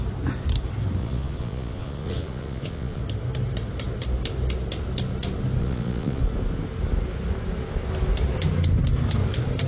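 Runs of sharp, evenly spaced clicking, about four clicks a second, over a steady low hum. One run comes about three and a half seconds in, and another starts near the end.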